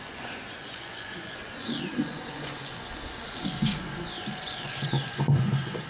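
Small birds chirping and twittering in short, repeated sweeping notes. Two dull knocks come near the end, louder than the birdsong.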